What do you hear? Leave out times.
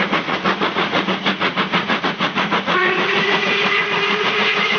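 LMS Jubilee 6P three-cylinder 4-6-0 steam locomotive No. 45596 'Bahamas' working hard with a train of coaches, its exhaust beats coming fast and even.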